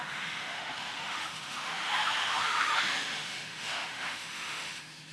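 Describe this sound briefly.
3D-printed RC jetboat's brushless outrunner motor and jet drive running at speed, a whine under the hiss of water spray.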